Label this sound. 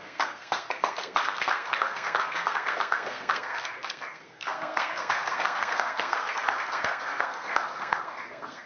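applause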